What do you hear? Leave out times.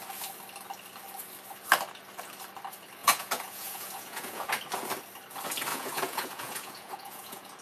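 Cardboard box of single-serve coffee pods being handled and opened: rustling and scraping.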